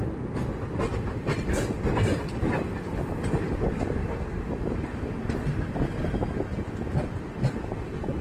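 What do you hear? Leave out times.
Rumble and rapid clickety-clack of passenger coach wheels running at speed over rail joints and points, alongside another train on the next track, with sharp metallic clanks scattered throughout.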